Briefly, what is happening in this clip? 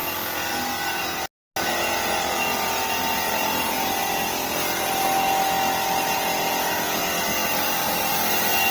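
Compressed-air spray gun hissing steadily as it sprays clear finish onto a wooden table top.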